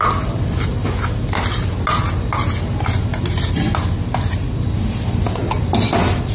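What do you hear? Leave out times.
Metal spoon scraping and tapping inside a stainless-steel mixer-grinder jar to knock out ground sugar-based premix powder: scattered light scrapes and clicks.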